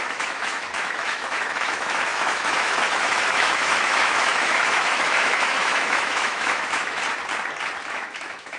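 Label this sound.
applause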